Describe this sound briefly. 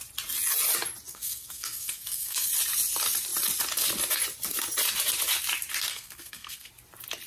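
Small seasoning packets, Goya ham-flavored concentrate and chicken bouillon, being torn open and crinkled by hand: faint irregular crackling with a few louder rips.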